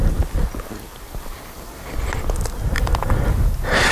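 Footsteps on an asphalt lane, with a few sharp steps in the second half, over a low uneven rumble.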